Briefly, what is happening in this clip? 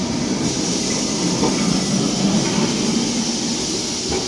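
Vintage Lisbon tram rolling past close by on street rails, its wheels rumbling on the track with a few clacks.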